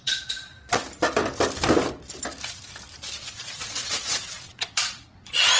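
Packaging rustling and hard plastic parts clattering on a workbench. Near the end comes a brief burst from a Milwaukee M18 Fuel cordless impact wrench, its motor spinning up and winding down with no load on it.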